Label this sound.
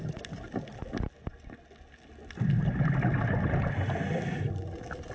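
diver bubbles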